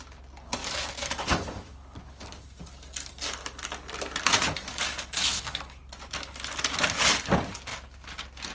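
Gift wrapping paper tearing and crinkling in irregular bursts as a child pulls it off a cardboard toy box.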